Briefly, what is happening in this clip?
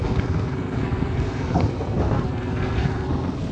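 Motorcycle engine running steadily under way, with a dense rumble of wind on the microphone.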